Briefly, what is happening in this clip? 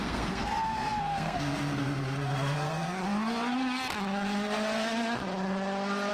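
Rally car engine revving hard under acceleration. Its pitch climbs.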